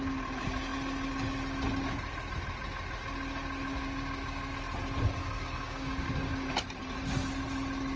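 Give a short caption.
Side-loader garbage truck's diesel engine running and revving up while its automated arm lifts and empties a wheelie bin.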